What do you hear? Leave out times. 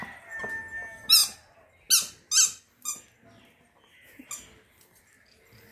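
A rubber squeaky ball squeaking in short, sharp bursts as a dog bites and noses it.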